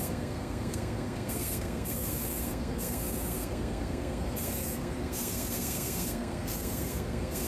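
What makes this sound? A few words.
spray can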